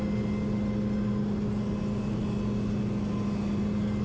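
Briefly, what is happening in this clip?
Heavy farm machine's diesel engine running steadily with a constant drone.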